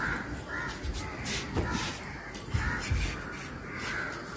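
Crows cawing repeatedly, with a few dull low thumps in between.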